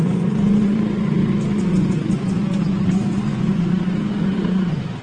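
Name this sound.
engine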